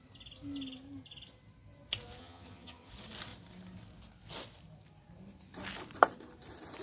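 Leaves and branches of a fig tree rustling and shaking as it is pruned by hand, with a few sharp snaps or snips, the loudest about six seconds in.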